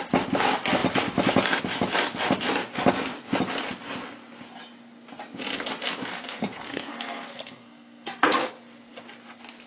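Serrated bread knife sawing through the crisp crust of a sourdough loaf: dense crackling, rasping strokes for about four seconds, then again briefly between five and a half and six and a half seconds in. A single sharp knock near the end.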